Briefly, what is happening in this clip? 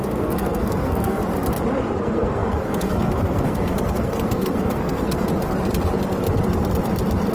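Truck-mounted borewell drilling rig running steadily: a continuous engine drone with a rapid, irregular clicking over it.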